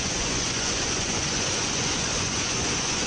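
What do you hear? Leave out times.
Floodwater pouring over a concrete dam spillway and churning through the pool below: a steady, unbroken rushing.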